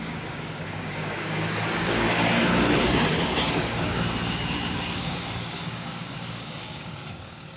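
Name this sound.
truck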